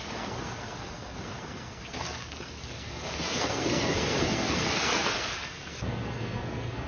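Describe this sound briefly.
Small ocean waves washing on a beach, with wind on the microphone.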